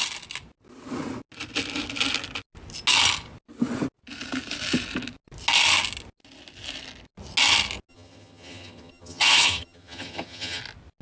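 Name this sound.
wax beads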